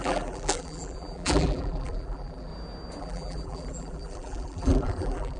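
ThyssenKrupp machine-room-less traction elevator's sliding doors moving, with a thump about one and a half seconds in and another near the end, over a steady low hum.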